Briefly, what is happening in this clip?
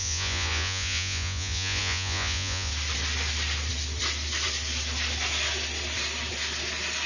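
Steady low machine hum under a hiss.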